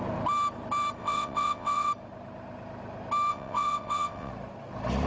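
Horn of a 1962 Mack H-67 truck honking in short toots, five in quick succession and then three more after a pause, over the engine idling. About five seconds in the engine revs up.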